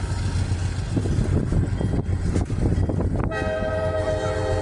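Steady rumble of the excursion train rolling along, heard from aboard; about three and a half seconds in the diesel locomotive's air horn starts sounding, one chord held steady.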